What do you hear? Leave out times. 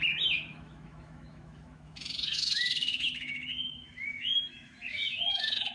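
Common iora of the black-headed form singing in a bamboo cage: clusters of quick, short, falling whistled chirps, several bursts in a row.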